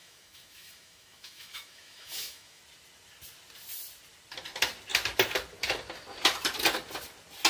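Dell OptiPlex 330 side cover being lowered onto the case and fitted shut: a few faint clicks at first, then from just past halfway a rapid run of sharp clicks and rattles as the cover meets the chassis.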